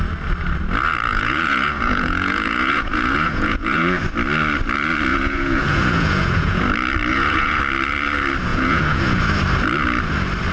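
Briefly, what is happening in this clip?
Motocross dirt bike engine revving up and down over and over as the rider works the throttle and gears, with a steady rush of wind noise over it.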